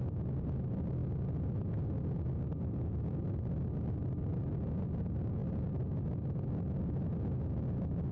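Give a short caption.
Airbus A319 cabin noise during takeoff: the jet engines at takeoff thrust and the airliner rolling down the runway and climbing away. It is a loud, steady low rumble throughout.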